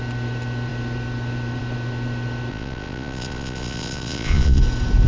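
Steady electrical hum from a small bench fan. About three and a half seconds in, a soft hiss as the soldering iron meets the fluxed terminal of an XT60 connector, then low bumps of handling near the end.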